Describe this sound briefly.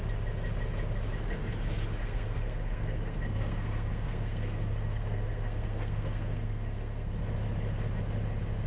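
Semi truck's diesel engine running, heard from inside the cab along with road rumble as the truck drives and turns.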